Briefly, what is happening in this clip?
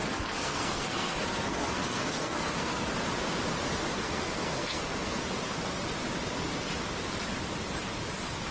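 Mountain stream rushing over rocks, a steady rush that slowly fades as the listener moves away from it. A few sharp clicks stand out over it.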